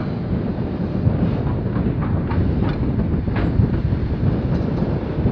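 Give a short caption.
Hitachi 870 mining excavator and Caterpillar 777 haul truck at work, the excavator loading the truck.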